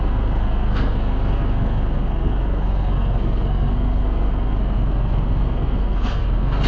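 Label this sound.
engine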